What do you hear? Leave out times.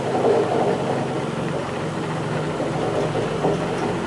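ASEA high-rise traction elevator car travelling in its shaft, heard from inside the car: a steady hum with rushing ride noise and a few faint clicks.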